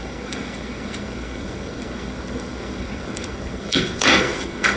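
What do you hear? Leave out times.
A few sharp clicks and clacks of a metal ornament piece and tools handled on a craft table while the piece is bent back by hand.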